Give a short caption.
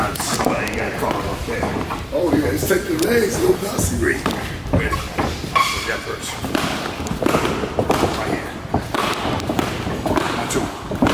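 Repeated thuds and slaps of a boxing defence drill: padded foam sticks swung at a boxer and gloved punches and footwork on the ring canvas, irregular strikes throughout, with voices over them.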